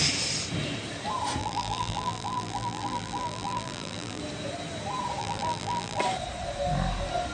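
An animal's quick pulsing call, heard twice, each burst one to one and a half seconds long.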